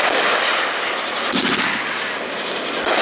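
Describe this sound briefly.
Aerial fireworks bursting overhead.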